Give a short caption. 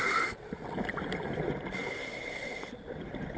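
Scuba diver breathing through a regulator underwater.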